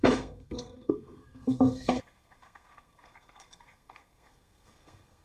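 A few sharp clattering knocks as the wooden band saw wheel, with its metal flange bearing block and threaded rods, is handled on the bench, followed by faint small metal clicks as the bearing block is fiddled with.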